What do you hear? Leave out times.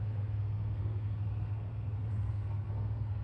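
A ship's diesel engine running steadily with a deep, constant hum.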